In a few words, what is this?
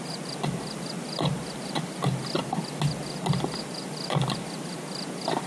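hand tool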